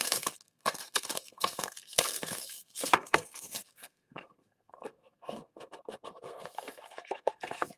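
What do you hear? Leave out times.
Plastic shrink-wrap being picked at, torn and crinkled off a cardboard trading-card box.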